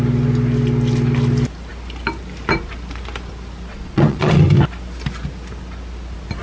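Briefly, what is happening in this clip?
A wooden spoon stirring rice and vegetables in a glass mixing bowl, scraping and knocking against the glass, with scattered clinks and taps of utensils and dishes.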